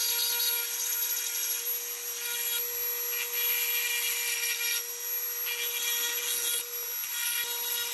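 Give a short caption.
Handheld electric rotary tool running at high speed with a small bit grinding and cleaning rust inside an axe eye: a steady whine with scraping noise.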